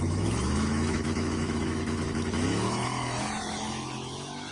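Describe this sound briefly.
Engines of two street drag racers, a nitrous-fed all-wheel-drive 1999 GMC Sierra pickup and a turbocharged Fox-body Mustang, running steady on the line.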